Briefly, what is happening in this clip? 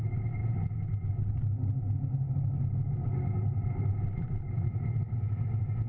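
Juiced RipCurrent S e-bike's electric motor running under way, a loud low rumble with a steady whine over it, carried straight into the camera through a rigid aluminium handlebar mount.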